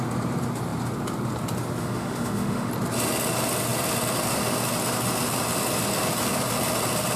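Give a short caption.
O gauge three-rail model train running on the layout: a steady motor whirr and wheel rumble over a low electrical hum.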